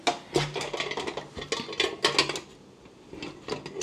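Plastic housing of a Ninja Crispi air fryer's Power Pod clicking and knocking against a glass container as it is pressed down and shifted into place on top. A string of light clicks and taps comes in small clusters.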